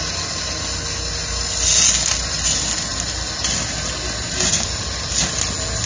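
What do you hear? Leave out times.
Sirloin turning on a gas-grill rotisserie sizzling over the burner flames, fat dripping and spitting.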